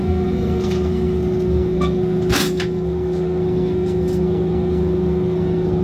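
JR Shikoku 8000 series electric train running at a steady speed, heard inside the passenger cabin as a constant rumble with a steady hum. A short rushing noise comes about two and a half seconds in.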